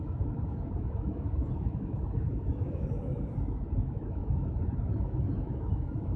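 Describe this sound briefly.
Steady low rumble of a car on the move, heard from inside the cabin.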